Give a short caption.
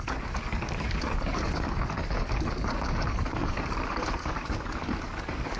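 Downhill mountain bike riding fast downhill: knobby tyres crunching over gravel and rocks, with constant rattling and clicking from the bike and heavy wind rumble on the microphone.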